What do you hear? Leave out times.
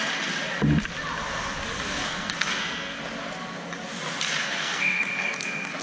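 Ice hockey rink during play: scattered clacks of sticks and puck, with shouts from players and spectators echoing in the arena.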